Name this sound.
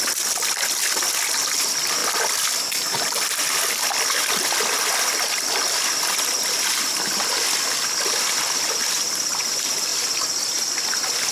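stream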